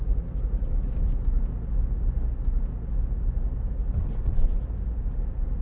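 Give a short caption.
Car engine and tyre rumble heard inside the cabin while driving, a steady low drone with a few light clicks.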